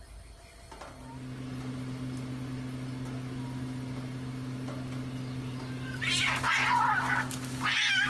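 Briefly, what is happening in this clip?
Two barn cats in a standoff.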